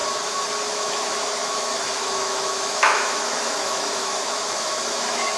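Steady mechanical hum and hiss with a faint steady tone, like ventilation or machinery running, broken by one sharp knock a little past halfway.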